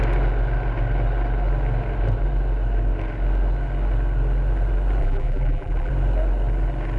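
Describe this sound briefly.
Jet boat engine running hard at speed with a steady drone.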